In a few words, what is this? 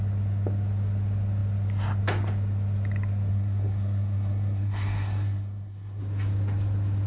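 electrical hum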